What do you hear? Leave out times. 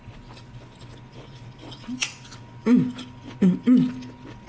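A person chewing cabbage with closed lips, faint wet mouth clicks.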